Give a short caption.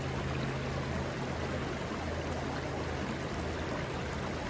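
Shallow creek water running over a rocky riffle, a steady rushing flow.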